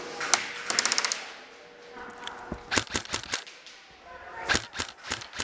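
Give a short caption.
Airsoft guns firing.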